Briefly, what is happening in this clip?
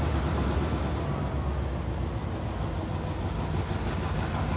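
EMD 645 diesel engines of two SD38AC locomotives and a tunnel motor rumbling as a loaded taconite train rolls in and slows to a stop.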